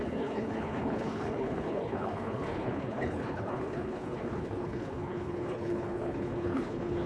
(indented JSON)
{
  "title": "Museums Quartier main yard, Vienna",
  "date": "2011-08-16 16:28:00",
  "description": "people and sound art in the MQ on a sunny afternoon",
  "latitude": "48.20",
  "longitude": "16.36",
  "altitude": "189",
  "timezone": "Europe/Vienna"
}